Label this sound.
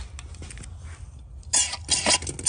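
spray cleaner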